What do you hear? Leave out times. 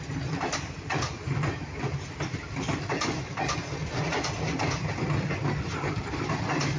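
Passenger train coaches rolling past close by.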